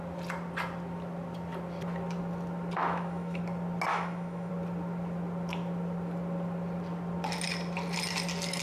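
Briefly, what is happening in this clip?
A stainless muddler knocks a few times against the glass jar as it crushes pineapple chunks.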